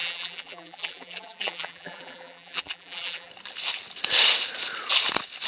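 Irregular rustling and crunching with sharp clicks: footsteps through grass and leaves and handling noise from the camera, loudest about two-thirds of the way in.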